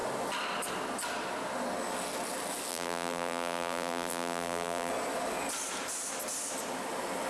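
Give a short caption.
Robot-held orbital sander running steadily with a loud, even hiss.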